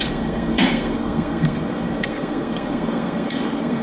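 Hand tools being handled: a socket and wrench clinking, a few scattered light metallic clicks, the loudest about a second in.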